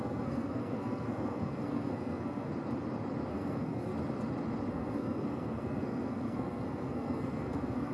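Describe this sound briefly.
Truck's diesel engine running steadily while driving, a constant low drone.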